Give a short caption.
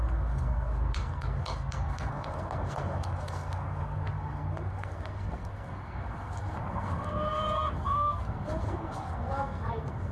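Backyard hens clucking.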